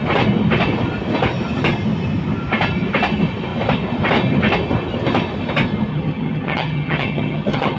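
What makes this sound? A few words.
train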